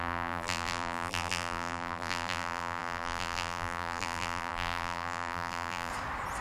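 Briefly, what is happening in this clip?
Outdoor park ambience: many short bird chirps over a steady background rush.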